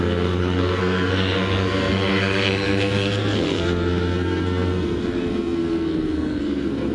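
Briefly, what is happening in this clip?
Kawasaki Ninja 250 FI parallel-twin engine running under way, heard from the rider's seat.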